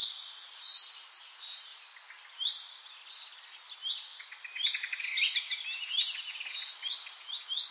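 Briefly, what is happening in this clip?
Small songbird singing.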